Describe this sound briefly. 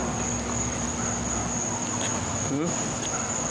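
Steady high-pitched trill of night insects, typical of crickets, running unbroken.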